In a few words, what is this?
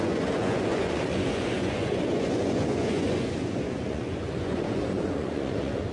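ocean waves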